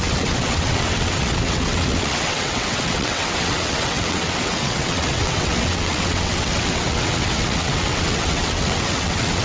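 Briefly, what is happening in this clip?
Texolo waterfall's heavy torrent crashing into its plunge pool: a loud, steady rush of falling water.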